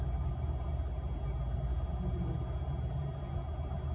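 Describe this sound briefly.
Steady low rumble of background noise, with a faint thin high whine running through it.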